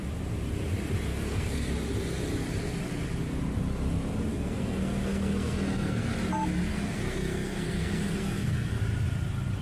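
Steady low rumble of motor vehicles running nearby, with a short high beep about six and a half seconds in.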